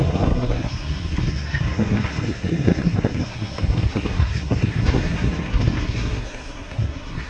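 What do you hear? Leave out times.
Santa Cruz Hightower full-suspension mountain bike rolling fast down dirt singletrack: tyres rumbling over the ground with frequent knocks and rattles from the bike over bumps, and wind buffeting the helmet camera's microphone.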